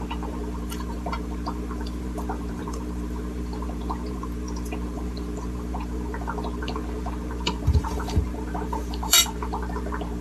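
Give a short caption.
Steady low hum with a faint trickle of water from a shrimp aquarium running close by, under soft chewing and small mouth clicks.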